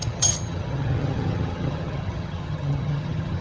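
Small metal fuel-pump governor parts clinking against the workbench as they are handled: a short click, then a louder, ringing clink just under half a second in, over a steady low hum.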